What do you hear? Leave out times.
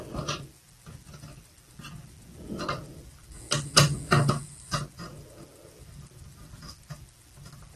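Small scattered clicks and light rattling of an Allen key and M-LOK screws and nuts against a rifle's handguard as the nuts are turned to sit upright in the slots. The clicks come in three loose clusters.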